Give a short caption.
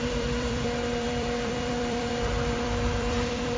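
Overhead bridge crane's electric drive motors running, a steady hum with several constant tones.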